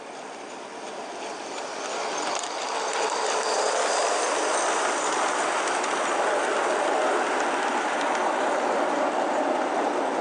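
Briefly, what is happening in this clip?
G scale model freight train behind an Aristocraft 2-8-2 Mikado locomotive, its wheels and running gear rolling along the garden railway track with a steady rumble and clatter.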